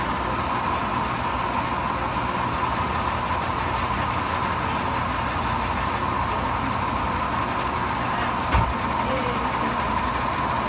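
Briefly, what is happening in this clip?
Laser engraving machine running while it etches a glass whiskey bottle.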